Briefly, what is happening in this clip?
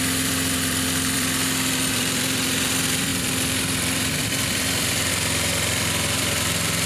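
Four-stroke Briggs & Stratton engine on a Lawn-Boy commercial push mower running steadily.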